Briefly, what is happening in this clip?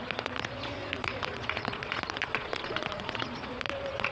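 Rain pattering in many irregular, sharp drops, with faint voices in the background.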